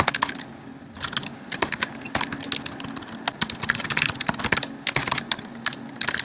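Computer keyboard typing: irregular keystrokes in quick runs with brief pauses, as a line of code is typed.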